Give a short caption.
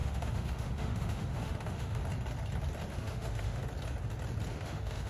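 Steady low engine-like rumble, as of a vehicle idling, with a fainter hiss over it and no change in level.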